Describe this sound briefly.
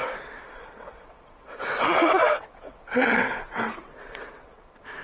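A hunter breathing hard.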